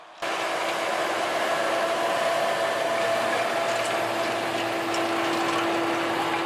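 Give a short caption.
John Deere tractor running steadily with a constant hum as it pulls a Swifter pre-seeding compactor across tilled soil. The level jumps up and down between shots.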